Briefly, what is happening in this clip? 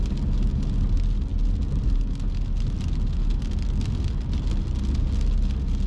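Inside a moving car on a wet road: steady engine and road rumble with tyre hiss, and light rain ticking on the windscreen.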